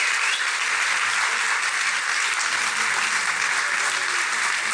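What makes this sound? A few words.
audience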